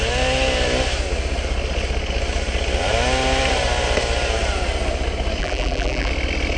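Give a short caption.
Marshall 132 tractor engine idling steadily, with four brief rising-and-falling whines over it.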